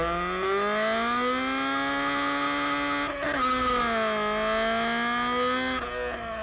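Hatchback's engine and exhaust pulling hard, the note rising at first and then holding. It breaks and dips once about three and a half seconds in, as at a gear change or lift-off, then steadies again and falls away near the end.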